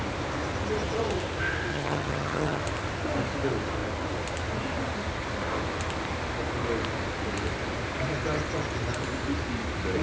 Auf der driving range der Golfanlage.
Das Geräusch der Abschläge mit verschiedenen Schlägern. Im Hintergrund Gespräche einer älteren Dame mit ihrem Golflehrer. Windbewegungen auf dem offenen, abschüssigen Feld.
At the riving range of the golf course. The sounds of swings with different bats. In the distance an older woman talking with ther golf teacher. Wind movements on the steep, open field.
Clervaux, Luxembourg